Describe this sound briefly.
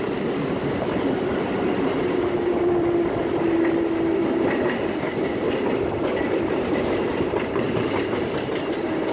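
CBTU Série 900 electric multiple-unit train running on the track, heard from inside the car.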